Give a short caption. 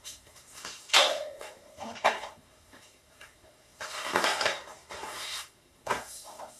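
Hardcover picture book being handled on a book stand and its page turned: scattered light knocks and taps.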